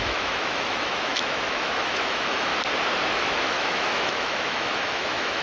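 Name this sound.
background noise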